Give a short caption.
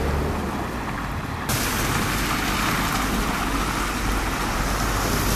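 Cars driving slowly through floodwater, tyres splashing and engines running, with stretches of water running along the street between passes.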